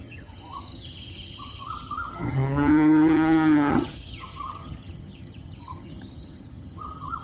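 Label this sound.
cow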